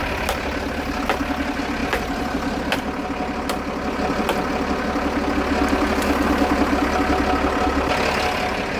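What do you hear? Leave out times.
Mercedes Unimog truck's diesel engine running at idle.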